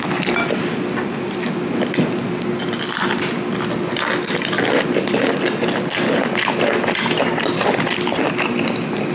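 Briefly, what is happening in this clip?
Close-miked eating of crispy breaded fried fillets with fried rice: irregular biting crunches and chewing clicks at the microphone.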